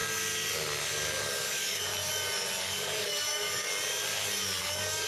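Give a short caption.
Gaui NX4 RC helicopter with a Gaui 37SZH glow (nitro) engine and muffler, running hard with its rotor blades under load through aerobatic manoeuvres. Its pitch wavers and swoops up and down.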